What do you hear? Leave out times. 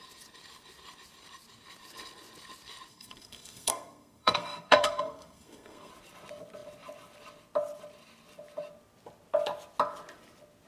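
Steel hoist chain and lifting hook clinking and knocking against the cast-iron milling-machine knee as the lift point is being shifted and set. Scattered metallic clinks with a short ring.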